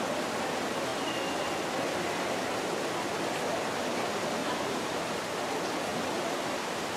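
Steady rush of falling water from an indoor water feature, an even hiss with no rhythm or change.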